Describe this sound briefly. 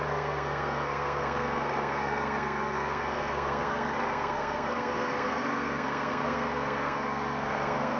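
Rough-terrain crane's diesel engine running steadily.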